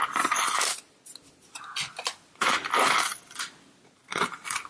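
Gold-tone metal hardware of a Louis Vuitton Monogram key pouch being handled: the key clasp and its chain clinking and the zip rattling, in several short bursts.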